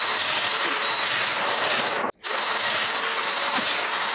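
Festool Domino joiner running with its hooked-up dust extractor: a loud, steady rushing hiss with a faint high whine, cutting out for an instant a little past halfway, then running on.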